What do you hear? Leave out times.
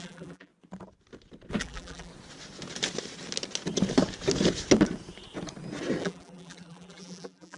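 Hand-tool work inside an open car door: scattered clicks and knocks of tools on metal parts.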